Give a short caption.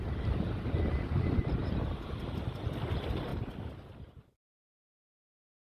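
Motorcycle engine running with rushing wind and buffeting on the microphone, as heard from a moving bike.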